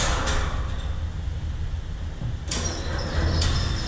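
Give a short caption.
Metal workshop noise.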